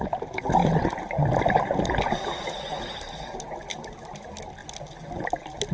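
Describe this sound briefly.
Scuba diver's regulator breathing underwater.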